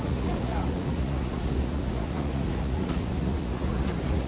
Budapest, Deak Ferenc Ter Metro Station - Escalator
A walk by an escalator to the platform of the metro station of line M3, a train is leaving, another escalator is audible. The old ones are faster in Budapest than in most cities.
4 December, ~15:00